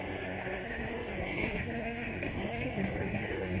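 Steady hubbub of a large cricket crowd, heard through an old, narrow-band radio broadcast recording, with no clear voice standing out.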